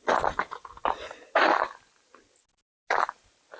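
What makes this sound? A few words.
footsteps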